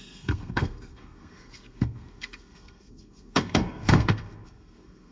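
Short plastic clicks and knocks as pull-tab fasteners and a trim cover in a Can-Am X3's cab are worked loose by hand. The knocks come singly at first, with a louder cluster about three and a half seconds in.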